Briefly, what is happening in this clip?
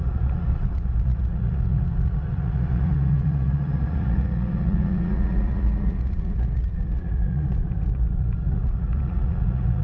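Motorcycle engine running as it rides a winding lane, over a heavy low rumble.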